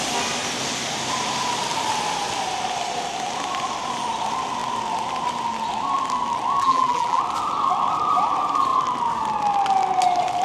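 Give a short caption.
Emergency vehicle siren wailing in repeated falling sweeps, each jumping quickly back up to start again.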